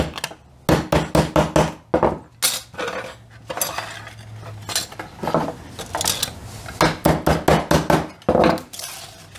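Runs of sharp metallic taps and clinks as a stiff metal-wire plant-label stake is tapped straight against a wooden workbench. The taps come in quick bursts of several strokes, with short pauses between them.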